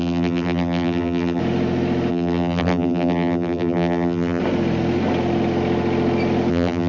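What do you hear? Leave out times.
John Deere 17G mini excavator's diesel engine running steadily during digging, its note changing briefly a few times, with several sharp clicks and knocks over it.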